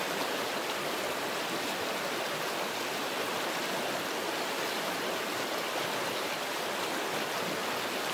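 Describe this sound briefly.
Shallow stream rushing over rocks through small rapids: a steady, unbroken rush of water.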